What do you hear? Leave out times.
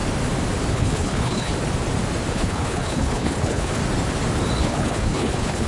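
Steady hiss of background room noise.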